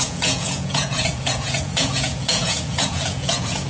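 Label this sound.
knife sharpening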